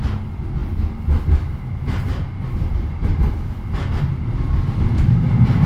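Tram running, heard from inside the passenger car: a steady low rumble of wheels on rails, with a few short knocks and rattles scattered through it.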